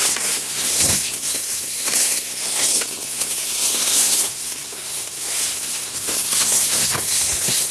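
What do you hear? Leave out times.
Dry bamboo leaves and stems rustling and crunching as someone pushes on foot through a bamboo thicket, with a few sharper clicks.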